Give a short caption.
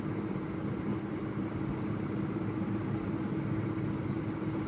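Steady low machine hum with a constant tone, unchanging throughout.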